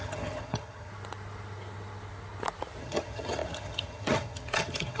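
A few scattered clicks and sharp knocks of things being handled, the loudest two close together about four seconds in, over a faint low hum.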